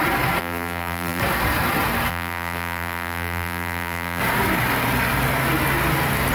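Model freight train's cars rolling past on the layout track, a steady mechanical running noise of the wheels and trucks.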